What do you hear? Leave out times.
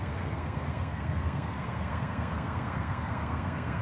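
Steady road traffic noise, a continuous low rumble of passing cars.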